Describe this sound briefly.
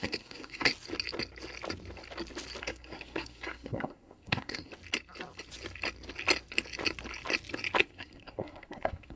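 Close-miked chewing and biting of cheese pizza.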